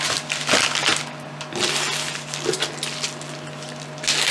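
Plastic packaging being handled, with a few scattered crinkles and taps, then a sharp snip about four seconds in as scissors cut into a white plastic bag.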